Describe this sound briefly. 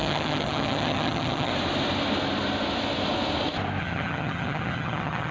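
Tractor-powered wheat thresher running steadily: a steady engine drone mixed with the churning of the thresher as wheat is fed in. The sound changes abruptly a few times.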